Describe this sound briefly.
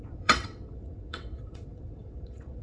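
A metal fork clinking and scraping against a ceramic plate while cutting a bite of lasagna: a few scattered light clicks.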